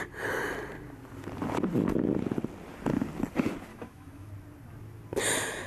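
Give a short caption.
A woman crying: a string of sharp sobbing breaths and sniffs, about six in all, over a faint steady low hum.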